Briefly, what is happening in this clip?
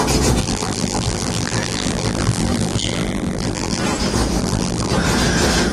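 Felt-tip marker scribbling on paper in rapid back-and-forth strokes as a drawing is coloured in.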